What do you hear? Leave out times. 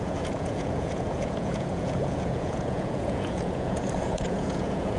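Steady rush of fast-flowing floodwater and wind around a small boat, with a low hum beneath.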